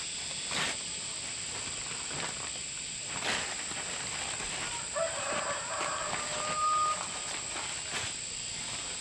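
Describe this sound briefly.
Cement powder sliding out of a sack onto a sand pile and being scraped and turned with a hoe on a plastic tarp.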